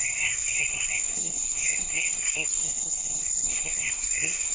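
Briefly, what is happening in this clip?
Insects droning loudly in a steady, very high-pitched tone.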